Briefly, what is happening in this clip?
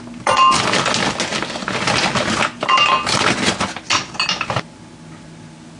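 Plastic food packet being cut open and handled, crinkling, with rice cakes clinking against a glass bowl.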